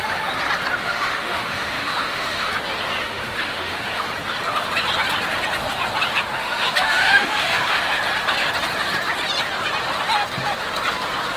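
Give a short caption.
A flock of chickens clucking and calling, many overlapping calls at once, with a few longer drawn-out calls standing out.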